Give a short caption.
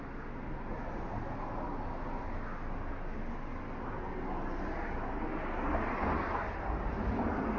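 Busy city street ambience.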